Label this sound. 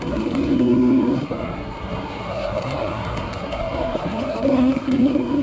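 dirt bike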